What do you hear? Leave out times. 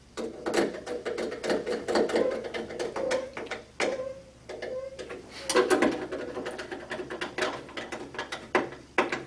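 Metal retaining clips being refitted around the rim of a metal canopy light fixture's housing: scattered clicks and knocks with a few louder clunks.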